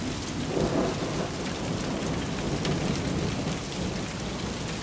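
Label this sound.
thunderstorm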